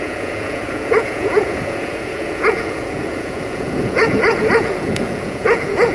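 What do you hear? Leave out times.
A dog barking over and over in short barks, often in quick pairs or threes, over a low background rumble.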